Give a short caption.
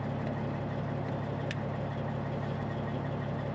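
Kenworth semi truck's diesel engine idling steadily, heard from the deck behind the cab.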